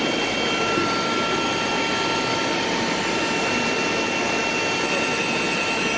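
Pieralisi olive oil mill machinery running: a loud, steady mechanical din with a constant high whine over it.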